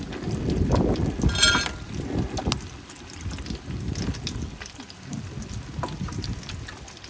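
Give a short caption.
A motorboat's engine approaching at speed.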